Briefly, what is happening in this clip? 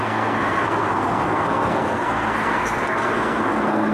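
Continuous road traffic noise from passing cars. Engine hum and tyre noise run steadily, and the hum shifts in pitch from time to time.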